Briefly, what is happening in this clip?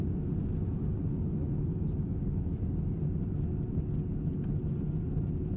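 Steady cabin noise of an Airbus A319 airliner in flight on its descent: a low, even rumble of engines and airflow with a steady hum running under it.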